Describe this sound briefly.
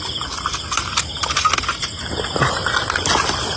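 Crickets chirping steadily.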